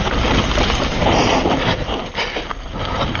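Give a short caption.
Mountain bike ridden fast down a dirt singletrack: wind buffeting the microphone, tyres on dirt and the bike rattling and knocking over the bumps.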